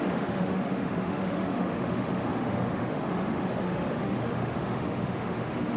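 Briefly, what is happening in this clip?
A formation of many military helicopters flying overhead: a steady drone of rotors and engines that eases slightly as the formation passes.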